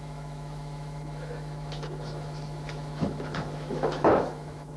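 Steady electrical hum with a few knocks near the end, the loudest a sharp thump a bit over four seconds in.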